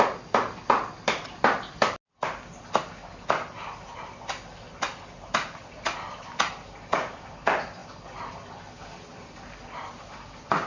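A cleaver chopping a pile of fresh leafy greens on a sack laid over a concrete floor, in sharp, even chops. They come about three a second at first, then about two a second after a brief dropout, and stop for a few seconds before one more chop near the end.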